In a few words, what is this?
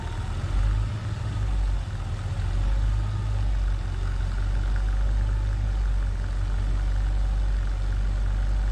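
car engine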